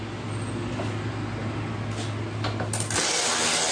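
An impact wrench starts running about three seconds in, loud and steady, loosening a 13 mm nut on a strut mount. A few light clicks come just before it, as the socket is fitted onto the nut.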